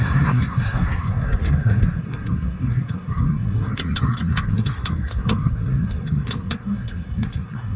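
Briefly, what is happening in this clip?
Car driving on a rural road, heard from inside the cabin as a steady low rumble of engine and road noise.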